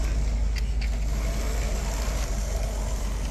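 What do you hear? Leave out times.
Märklin Z scale model locomotive running steadily, its tiny electric motor whirring as it pulls a mixed freight train around the track.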